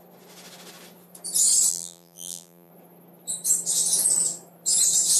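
Thin kite tissue paper rustling and crinkling in short bursts as hands fold and press it over the kite's edge. A faint steady low hum runs underneath.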